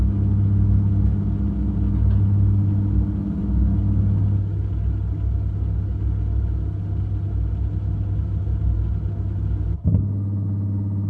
Sound effects > Objects / House appliances
Dish washer inside - Dji3 dual L in R out.
Subject : Recording a dish washer with Dji Mic 3s, L side is inside a glass jar inside the dishwasher, R is clipped to the lower right side. Date YMD : 2025 September 14 Location : Gergueil 21410 Bourgogne-Franche-Comté Côte-d'Or France. Hardware : Dji mic 3 Weather : Processing : Trimmed synced and panned and normalised in Audacity. Notes : Left side switches off mid take, I think the recorder of the water made the mic over-heat and shut off. Not very interesting to hear the insides, looks like it's mostly the jet of water splashing into whatever you have covering the microphone.
dish, dish-washer, dji, dji-mic3, inside, mic3, omni, washer, washing